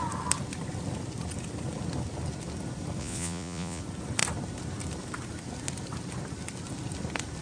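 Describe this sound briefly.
Wood campfire crackling: sharp pops scattered irregularly over a low, steady rumble of the flames.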